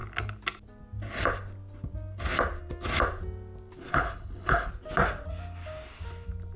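Kitchen knife chopping an onion on a wooden cutting board: about six sharp knocks of the blade striking the board, unevenly spaced. Lighter clicks and rustling come from cut vegetable pieces being pushed together by hand.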